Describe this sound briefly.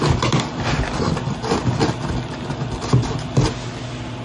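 Akita puppy chewing and tearing at a corrugated cardboard box.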